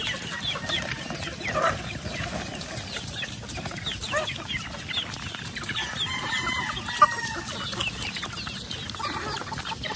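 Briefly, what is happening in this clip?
A flock of chickens clucking around feed while roosters crow several times.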